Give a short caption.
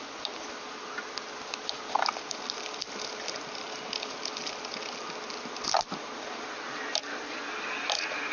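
Small clicks and taps of an epoxy bottle, a plastic mixing cup and steel handle scales being handled on a workbench, over a faint steady hum.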